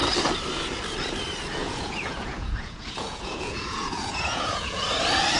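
The electric motor and drivetrain of a 1/12-scale 4WD RC monster truck whining as it is driven over a big jump, the pitch rising and falling with the throttle, with a sharp downward sweep near the end.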